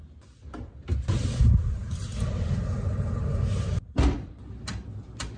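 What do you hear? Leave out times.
Electric oven.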